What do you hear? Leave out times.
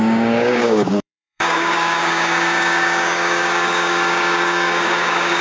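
Alpine A110 Cup race car's turbocharged four-cylinder engine running hard on track, in three edited shots separated by brief cuts to silence.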